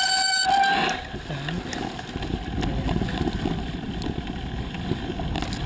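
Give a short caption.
Mountain bike brakes squealing with a steady, horn-like tone in several long stretches, over wind on the microphone and the rumble of tyres on a rocky dirt trail.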